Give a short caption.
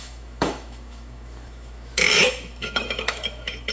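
Metal hand tools and engine parts clinking and clattering as they are handled.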